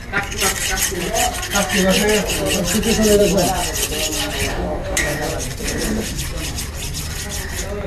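Fast, rhythmic scraping of a blade across fish scales, several strokes a second: a carp being descaled, the stroke train pausing briefly twice.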